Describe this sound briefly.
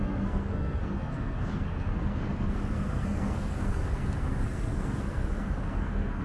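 Busy city street traffic: a steady rumble of passing cars and buses.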